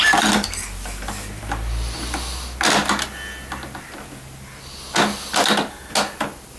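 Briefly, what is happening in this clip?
Hard plastic clicks and clatter from a toddler's activity cube as a block is pushed into a slot and its doors and lever are worked.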